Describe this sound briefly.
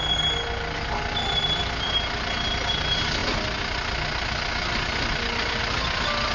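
Vehicle engine running steadily at low speed over a rough dirt trail, a continuous low rumble.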